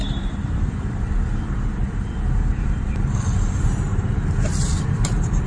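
Steady low background rumble with no distinct events in it.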